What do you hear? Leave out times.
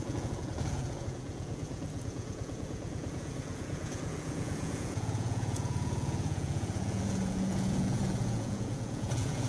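Yamaha Sniper 150's single-cylinder four-stroke engine running at low speed, rising and falling a little.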